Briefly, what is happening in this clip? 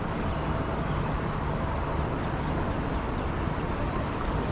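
Steady rushing of river water with wind on the microphone, and a low steady hum underneath.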